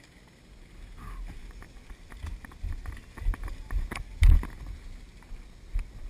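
Feet knocking down the perforated metal steps of a ladder, with gear and rifle rattling against the frame, in an irregular run of knocks and thumps. A heavy thump about four seconds in is the loudest sound.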